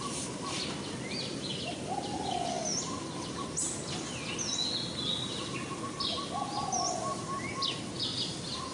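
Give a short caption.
Outdoor ambience of small birds chirping: many short high chirps throughout.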